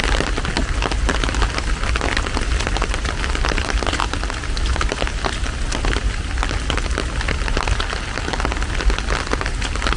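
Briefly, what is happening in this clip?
Steady rain falling, with many individual drops ticking close by at irregular moments.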